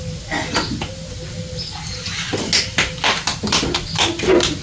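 Hands patting a ball of masa flat between the palms to shape a gordita, a quick run of wet slaps about three a second that starts about halfway through.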